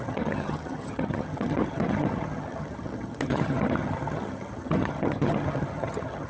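Aerial firework shells bursting in a display: about a dozen sharp bangs at irregular intervals, several coming in quick clusters.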